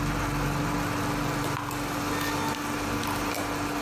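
Diced pork belly sizzling as it stir-fries in a stainless steel pan, over a steady low hum. Several light clicks of a spoon against the pan come in the middle as shrimp paste is spooned in.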